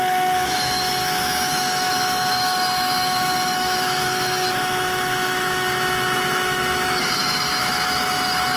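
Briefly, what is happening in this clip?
A CNC router's wood-router spindle runs steadily with a high whine while its bit mills a relief carving into a wooden panel. The cutting noise dips briefly a few times as the tool moves.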